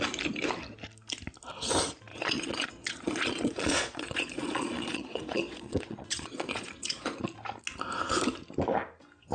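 Close-up mouth eating sounds: noodles and soup slurped and chewed wetly, with many small clicks and smacks. Near the end, broth drunk from a bowl with slurps and swallows.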